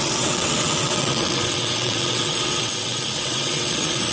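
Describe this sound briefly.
Nilfisk ES400XLP self-contained carpet extractor running as it is pushed over carpet, its vacuum motor giving a loud, steady rush with a thin high whine that creeps up in pitch.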